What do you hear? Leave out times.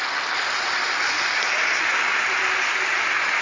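Paella with clams simmering in a wide pan: a steady sizzling and bubbling of the broth as the rice cooks in it.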